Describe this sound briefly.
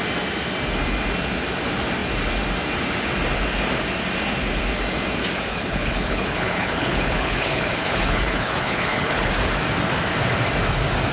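Steady jet aircraft engine noise across an airport apron.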